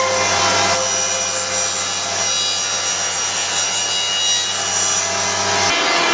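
Table saw running with its blade cutting into a hardwood piece, a rasping cut over a steady low motor hum. The hum drops out about five and a half seconds in.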